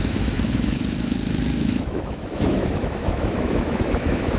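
Traffic on a wet road, with a motorbike engine humming past. From about one and a half seconds in, wind rumbles on the microphone over the road noise.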